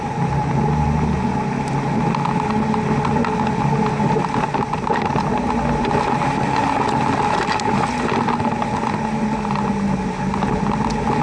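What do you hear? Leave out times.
Dodge Ram 2500's Cummins turbo-diesel engine running and rising and falling with the throttle as the truck drives through a creek, its tyres churning and splashing water, with scattered knocks and clatter from rocks and gravel. A steady high whine sits over it throughout.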